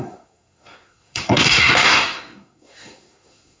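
A candelabra knocked over: a sudden loud clatter about one and a half seconds in, ringing on for about a second as it dies away.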